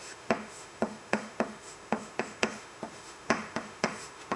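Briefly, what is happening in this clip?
Chalk writing on a blackboard.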